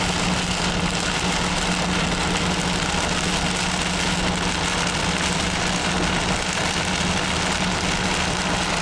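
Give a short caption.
Steady vehicle engine and road noise heard from inside the vehicle, with heavy rain on the body, and a low hum throughout.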